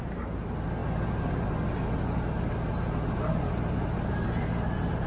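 Steady low rumble, with one sharp click right at the start.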